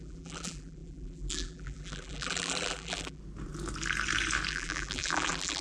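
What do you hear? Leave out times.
Handling sounds from making rose-bud tea in a glass cup.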